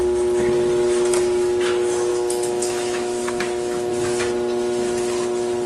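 A steady electrical hum holding several pitches, with faint scattered ticks and light handling sounds from small parts being worked by hand.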